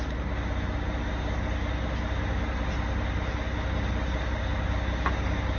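Fishing boat's engine running with a steady low drone, heard from inside the boat's cabin.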